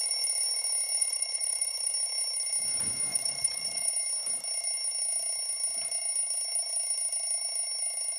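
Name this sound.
alarm clock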